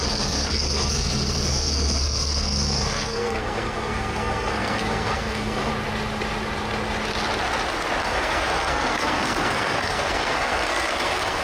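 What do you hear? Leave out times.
A VW Caddy van driving on a test track, with steady road and vehicle noise that changes at several cuts.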